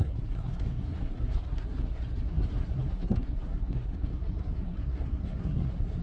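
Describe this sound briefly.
Steady low rumble of a car driving on a wet road, heard from inside the cabin, with the hiss of rain mixed in.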